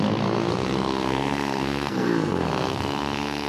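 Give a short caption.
Several flat-track racing motorcycles' engines revving as the pack laps a short dirt oval, with engine pitch repeatedly rising and falling and the bikes overlapping one another.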